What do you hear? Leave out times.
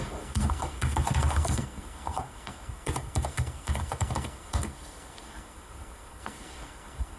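Typing on a computer keyboard.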